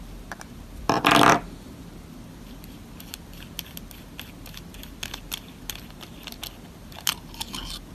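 Metal clinks and clicks from an all-metal Jinhao 250 fountain pen being taken apart by hand: a loud ringing metallic clatter about a second in, then a run of light ticks and small clicks as the metal barrel is worked off the section, with a sharper click and a short rattle near the end.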